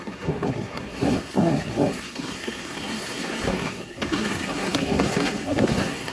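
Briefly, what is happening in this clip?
Specialized Epic Evo full-suspension mountain bike ridden along a dirt trail: tyres rolling over dirt and leaf litter, with irregular knocks and rattles from the bike over bumps.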